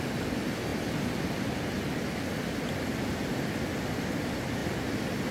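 Steady rushing of a mountain river running over stones.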